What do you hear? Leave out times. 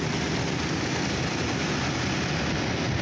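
Loud, steady road noise from riding on a motorbike through traffic: engine and wind rushing over the microphone.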